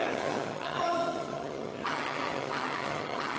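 Voices calling out in a large, echoing sports hall, with three short bursts of noise in the second half, a little under a second apart.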